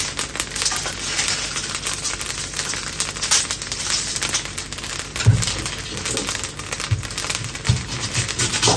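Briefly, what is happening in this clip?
Fried rice sizzling and crackling in a carbon-steel wok.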